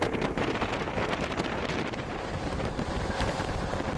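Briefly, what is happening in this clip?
Wind buffeting the microphone aboard a moving Yaroslavets-type motor boat, over the rush of water and the boat's engine.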